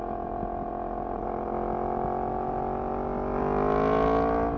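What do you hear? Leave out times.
Yamaha MT-10's crossplane inline-four through a decat full exhaust system, riding under way.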